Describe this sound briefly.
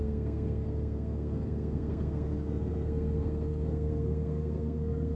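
Class 172 Turbostar diesel multiple unit heard from inside the carriage under way.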